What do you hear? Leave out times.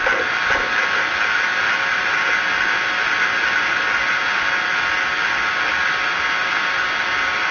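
Hell Feldfernschreiber (Feld-Hell) teleprinter running, its motor-driven character drum turning with a steady mechanical whir.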